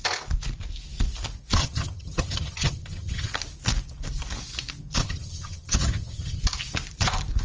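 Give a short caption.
Dried plaster clay crushed and torn apart by hand, a dense run of crunching and crackling as the hardened clay and its broken crust crumble.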